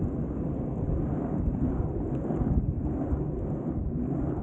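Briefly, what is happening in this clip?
Longboard wheels rolling on rough asphalt: a steady low rumble, mixed with wind buffeting the microphone.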